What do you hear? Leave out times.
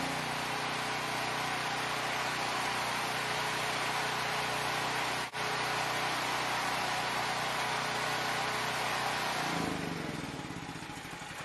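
Portable generator's single-cylinder engine running steadily.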